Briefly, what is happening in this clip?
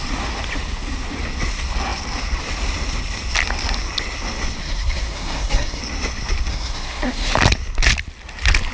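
Ocean water sloshing and splashing against a surfboard as the surfer paddles with the arms, over a steady low rumble.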